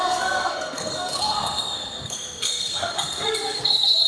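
Basketball game sounds in a reverberant school gym: sneakers squeaking on the hardwood court, the ball bouncing, and players' and spectators' voices echoing around the hall.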